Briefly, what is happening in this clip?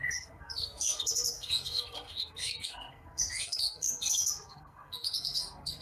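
Branjangan apung (titimplik), a small rice-field pipit, singing in its cage.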